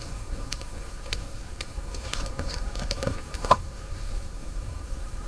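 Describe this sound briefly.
Light plastic clicks and taps from handling a pair of corded over-ear headphones and their cable.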